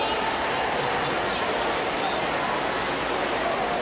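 Steady wash of noise in an indoor swimming pool hall: swimmers splashing through backstroke, blended with the echoing hum and murmur of the natatorium.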